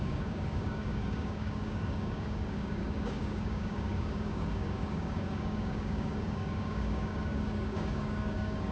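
Bakery machinery running with a steady low hum and a constant drone tone, unchanging throughout.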